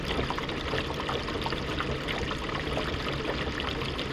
Dual contact microphone recording of a drainpipe during rain.
Lazdijų rajono savivaldybė, Alytaus apskritis, Lietuva, 5 June